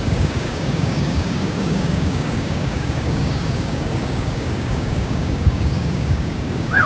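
A crow cawing three times in quick succession near the end, over a steady low background rumble and hiss, with faint high bird chirps about once a second.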